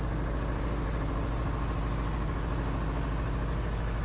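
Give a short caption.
Single-engine light airplane's engine and propeller droning steadily in flight, heard from inside the cabin; the engine note shifts slightly a few times.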